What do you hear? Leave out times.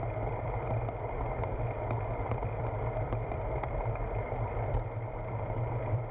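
Steady wind noise and road vibration picked up by a handlebar-mounted GoPro Hero 4 on a moving bicycle, a loud, even low-pitched noise with no breaks.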